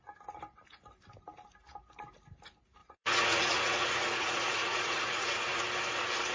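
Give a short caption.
A thin trickle from a bathroom tap runs quietly.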